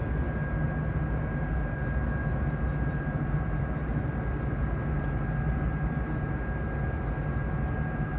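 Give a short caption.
Cargo ship's machinery running steadily: a low drone under a constant high whine.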